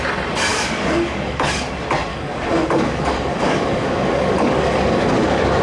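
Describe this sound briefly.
Passenger train coaches rolling past close by, their wheels clicking over the rail joints at uneven intervals.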